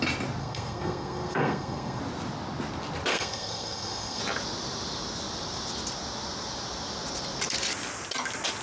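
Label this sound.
gas forge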